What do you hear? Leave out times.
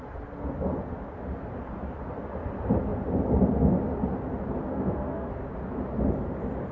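Rolling thunder.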